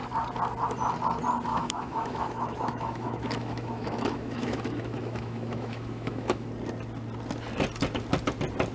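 O gauge model BR 'Jinty' 0-6-0 tank engine No. 47501 with a DCC sound decoder, its speaker playing an even rhythm of steam exhaust chuffs over a steady low hum as it pulls away with its goods wagons. The chuffs fade out about halfway through, and a quick run of sharp clicks comes near the end as the wagons roll past.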